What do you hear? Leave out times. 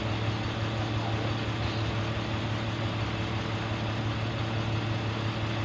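Utility truck engine idling with a steady hum while the boom is up at the pole.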